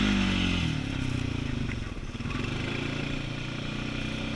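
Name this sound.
ATV engine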